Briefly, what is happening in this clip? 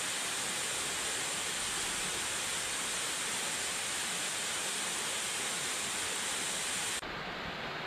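Footsteps scuffing and clicking on a stony, leaf-covered trail over a steady rush of running water.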